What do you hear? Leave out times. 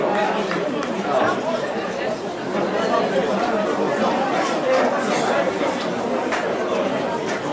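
Steady chatter of many voices talking at once from spectators, with no single voice or words standing out.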